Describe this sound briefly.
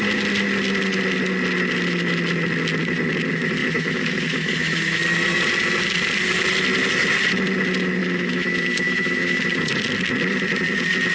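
Motorcycle engine running at road speed, its pitch rising and falling slowly as the bike speeds up and eases off through the bends, over a steady rush of wind and road noise and a steady high whine.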